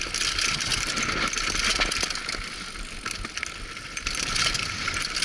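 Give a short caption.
Mountain bike riding fast downhill on a loose dirt and rock trail: continuous tyre and air rush with the bike rattling and clattering over the bumps.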